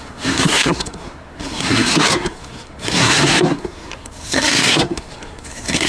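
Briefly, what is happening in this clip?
Large kitchen knife slicing a whole white onion into rings on a bamboo cutting board.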